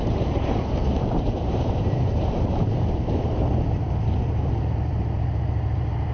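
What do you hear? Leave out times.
Wind buffeting the microphone as a Honda VFR800X rides at road speed, with its V4 engine droning steadily underneath.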